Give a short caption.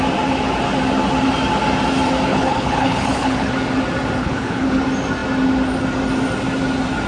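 TTC T1 subway train pulling out of the station on the far track, its motor whine rising in pitch as it speeds up, over a steady low hum.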